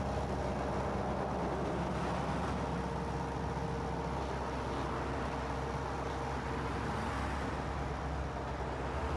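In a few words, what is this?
truck engine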